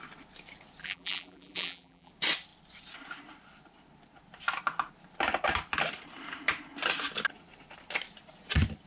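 Hands handling hard 3D-printed plastic parts on a cardboard sheet while gluing them. Scattered short clicks, taps and rubs, thicker in the middle, with the loudest knocks about two seconds in and near the end.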